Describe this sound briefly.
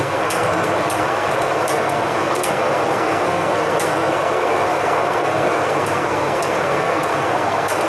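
Steady whirring of a running indoor air conditioner, with scattered faint clicks.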